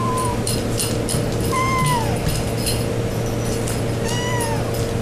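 RagaMuffin cat meowing three times in short, arched mews about two seconds apart, with light clicks and taps scattered between.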